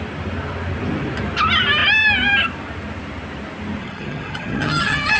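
Cockatiel chattering in two short bouts of high, wavering warbles, the second starting about four and a half seconds in.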